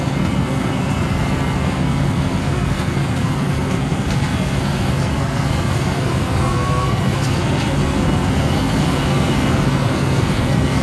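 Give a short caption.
John Deere 9510 combine harvesting oats close by.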